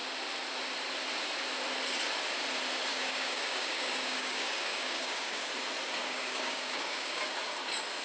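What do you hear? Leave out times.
EF65 electric locomotive moving slowly past with its cooling blowers running in a steady rushing hiss over a low hum, towing the D51 steam locomotive dead, with a few wheel clicks over rail joints.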